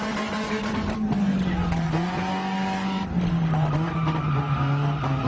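Car engine revving hard, its pitch rising and falling, with tyres squealing as the car is driven in fast stunt slides.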